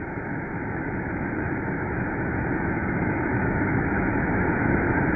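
Waterfall and creek water rushing in a steady, even roar that grows gradually louder.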